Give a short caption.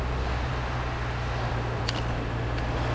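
Street traffic.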